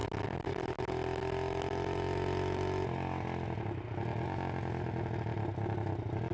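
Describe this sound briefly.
Lifan 163FML 200cc single-cylinder four-stroke engine on a minibike, revving up and down as it is ridden, its pitch rising and falling again and again, with the sound cutting out briefly a few times. The owner suspects it is running lean under load.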